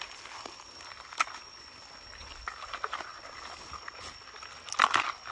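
Scattered crunches and rustles of dry leaf litter and twigs being stepped on or disturbed, with a sharp snap about one and a half seconds in and a cluster of louder crunches near the end.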